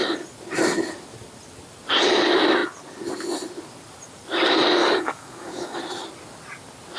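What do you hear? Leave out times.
Brake caliper slider pin being pushed in and pulled out of its greased rubber boot, air wheezing out of and back into the boot with each stroke.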